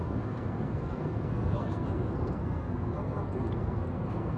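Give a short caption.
Road and engine noise of a moving car heard from inside the cabin.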